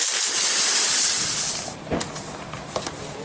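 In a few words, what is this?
garden hose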